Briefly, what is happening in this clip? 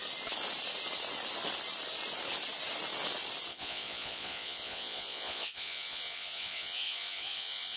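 A few light taps and scratches.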